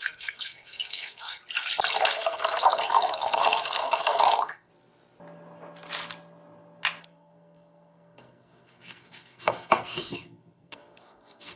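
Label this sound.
knife cutting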